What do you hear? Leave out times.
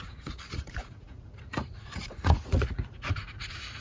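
Pages of a printed booklet being turned and handled by hand: quiet, brief paper rustles and flicks at irregular intervals.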